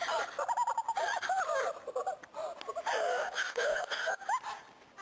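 Children laughing and shrieking excitedly in high-pitched voices, in short wordless bursts.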